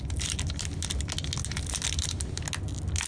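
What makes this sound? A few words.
card pack wrapper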